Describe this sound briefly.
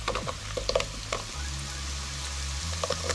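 Diced carrots dropping into a pan of onions frying in oil.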